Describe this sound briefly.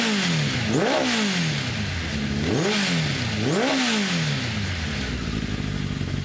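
Honda X-4's 1284 cc inline-four, fitted with 41 mm FCR carburetors and an Earl's Gear Wyvern exhaust, being revved at a standstill.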